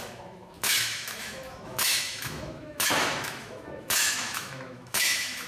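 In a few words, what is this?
air rifle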